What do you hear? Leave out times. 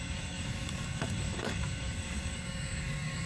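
Radio-controlled scale model Volvo excavator working its boom and arm: a steady low running sound.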